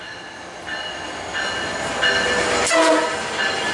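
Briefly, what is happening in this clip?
MARC commuter train's diesel locomotive horn sounding a multi-note chord.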